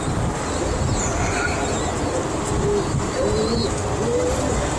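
Domestic pigeons cooing faintly, several short low coos, with a few faint high chirps above them.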